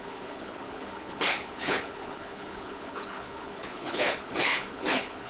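Folding metal stand of a Lombarte TJQ10 table saw being unfolded and set upright: short clanks and rattles, two about one and a half seconds in and four more in quick succession a couple of seconds later.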